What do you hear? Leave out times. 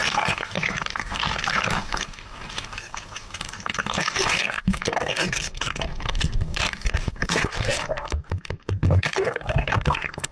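Sea water sloshing and gurgling around an action camera bobbing at the surface and dipping under it, in irregular splashy bursts.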